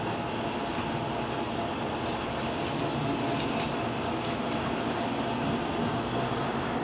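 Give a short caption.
A steady machine hum with a few brief, faint clicks.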